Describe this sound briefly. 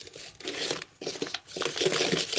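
Dry crunching and crackling of microwaved cornstarch chunks, in irregular bursts.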